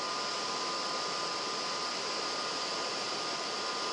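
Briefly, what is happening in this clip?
Centrifugal compressor demonstration unit running steadily at about 12,000 rpm: a loud, even rush of air with a few steady high whining tones over it.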